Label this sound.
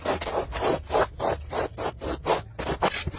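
scrubbing brush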